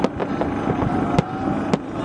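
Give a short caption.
Aerial fireworks shells bursting in the sky.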